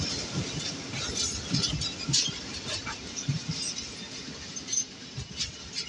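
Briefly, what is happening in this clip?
Freight train of covered hopper wagons passing close by, the wheels rumbling and clattering over the rail joints.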